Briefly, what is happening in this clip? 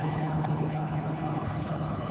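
Road traffic passing close by: a steady hum of engines and tyres, with a motorised three-wheeler going past.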